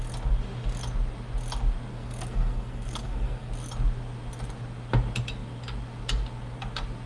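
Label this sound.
ratcheting wrench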